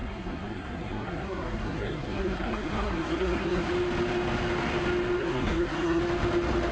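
Electric locomotive-hauled passenger train approaching and running past along the platform, getting steadily louder, with a steady humming tone over the rumble of the train.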